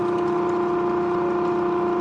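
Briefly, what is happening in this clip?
Homemade dust collector blower running with a steady, high-pitched whine from its spinning impeller.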